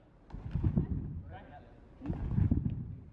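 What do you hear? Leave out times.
Trampoline bed taking repeated landings.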